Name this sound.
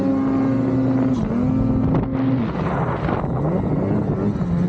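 snowmobile engine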